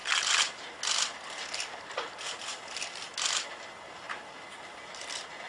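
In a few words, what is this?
robot motors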